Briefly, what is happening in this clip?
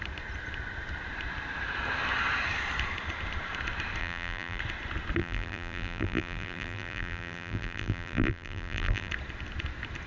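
Bicycle riding over a cracked concrete path.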